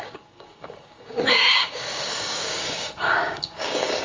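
Close-miked eating by hand. About one and a half seconds in there is a loud wet mouth noise, then a steady hissing breath is drawn in through the mouth for about a second, typical of cooling the mouth against spicy chili sambal. Shorter chewing and mouth noises follow.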